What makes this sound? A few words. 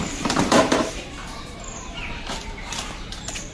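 plastic basket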